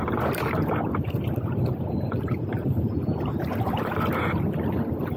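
Wind buffeting the microphone and water washing against shoreline rocks, a steady rumbling hiss. A single sharp knock comes a little under half a second in, with a few faint clicks after it.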